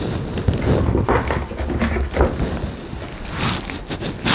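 Scattered handling noises: a few sharp knocks and light rustling, with a hissy rustle near the end.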